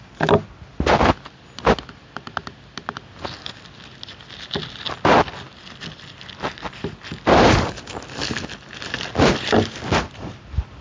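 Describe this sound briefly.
A thin plastic bag around a portable charger crinkling and tearing as it is unwrapped by hand: irregular rustles and crackles.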